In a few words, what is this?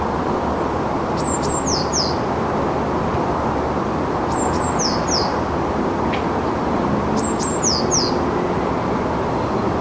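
songbird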